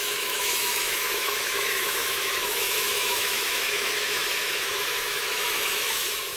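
Mutton pieces sizzling steadily in hot sunflower oil on high heat in an open stainless-steel pressure cooker, browning, while being stirred with a wooden spoon.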